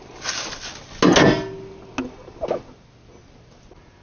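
Handling and movement noise: a short brushing sound, then two sharp knocks close together about a second in, a click and a brief faint sound, before the audio cuts off.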